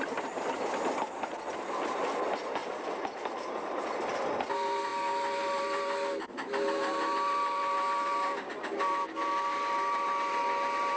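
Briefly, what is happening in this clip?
Miniature ride-on train running past, its wheels rumbling and clattering on the track.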